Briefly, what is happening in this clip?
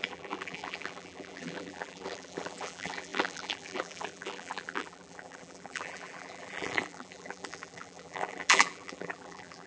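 Close-up mouth sounds of eating crispy fried chicken: biting, crunching and chewing in many short crackles. Later come sips and swallows of cola from a glass mug.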